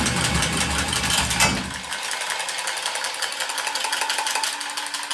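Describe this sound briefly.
Power copper tubing cutter running on a copper pipe with a fast, even chatter and a heavy low rumble.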